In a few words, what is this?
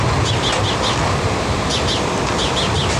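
bird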